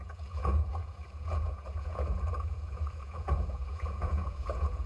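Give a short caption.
Water rushing and splashing against the hull of a small trimaran under sail, with scattered slaps of chop and a steady low wind rumble on the microphone.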